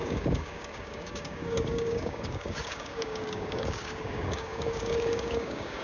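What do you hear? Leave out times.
Riding an electric scooter along a road: wheels rumbling and jolting over the surface, with wind on the microphone and a humming tone that comes and goes.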